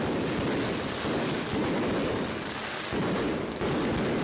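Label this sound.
fireworks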